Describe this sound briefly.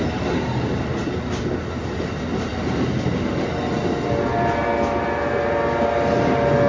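Amtrak Northeast Regional's Amfleet passenger cars rolling past steadily, with a clickety-clack of wheels over the rails.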